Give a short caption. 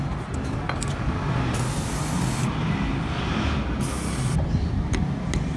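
Aerosol spray can hissing in three short bursts, the first the longest.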